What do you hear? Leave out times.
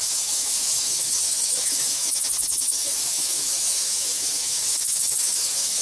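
A swarm of bats in flight: a steady high-pitched hiss.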